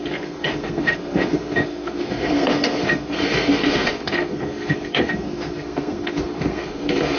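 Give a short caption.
Tongue-and-groove pliers working the compression nut off an old water shutoff valve: irregular metal clicks and scraping as the jaws grip and turn the nut, over a steady low hum.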